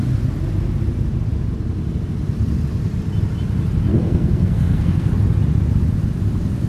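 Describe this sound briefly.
A procession of motorcycles riding past one after another at a steady pace, their engines running together as a continuous rumble under a concrete overpass.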